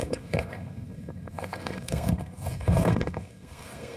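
Handling noise as a phone camera is moved about in a small boat: rustling and small clicks, with one loud knock about three seconds in.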